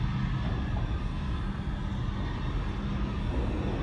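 New York City subway train pulling into an underground station, a steady low rumble of motors and wheels on the rails.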